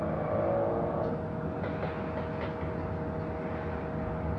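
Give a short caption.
Steady hum with two constant tones inside a bus idling in traffic.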